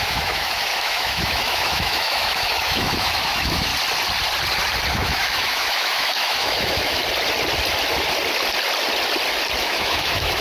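A shallow, rocky creek running over stones in a steady, rushing babble, with occasional low rumbles underneath.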